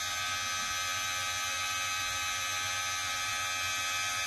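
Cordless hair clipper motor running at a steady speed with its blade lever open, an even electric hum of several steady tones at about 5,500 RPM.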